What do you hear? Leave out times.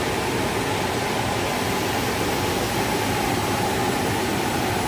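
KS-FE55S twin-head HDPE blown film extrusion line running, with its film take-up rollers and winders: a steady, unchanging machine noise with a faint whine through it.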